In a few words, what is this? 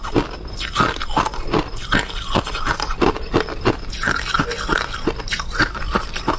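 ice chewing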